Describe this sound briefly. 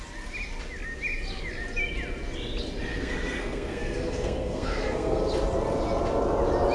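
A low rumbling swell that grows steadily louder and slowly rises in pitch, a tension-building riser from a film soundtrack.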